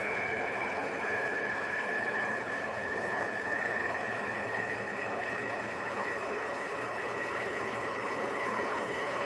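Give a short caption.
New Taipei Metro Circular Line train running at speed, heard from inside the front car: steady rumbling running noise with a high motor whine that slowly rises in pitch as the train gathers speed.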